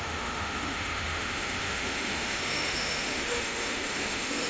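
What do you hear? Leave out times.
Steam hissing steadily from the standing steam train hauled by Black Five locomotive 45407, slowly growing louder.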